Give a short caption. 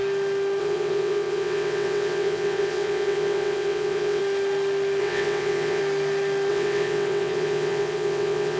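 CNC machine running: a loud, steady, high spindle whine.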